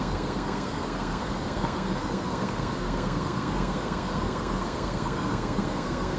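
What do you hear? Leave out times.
Flowing water of a small forest stream, a steady even rush with no breaks.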